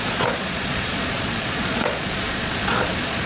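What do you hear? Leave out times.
Chopped onions frying in oil in a kadai with a steady sizzle.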